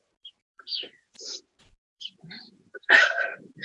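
Mostly quiet, with a faint click and small rustles, then about three seconds in a loud, breathy exhale from a man getting his breath back after a hard set of exercise.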